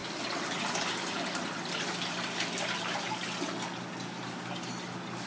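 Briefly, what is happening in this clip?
Kitchen tap running into a stainless steel sink and a pot while clusters of octopus eggs are rinsed by hand under the stream, the water splashing over hands and eggs.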